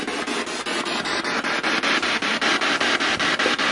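A portable radio used as a ghost box, sweeping through the FM band and played through a small portable speaker. It gives a steady static hiss chopped by rapid, even breaks as it steps from station to station.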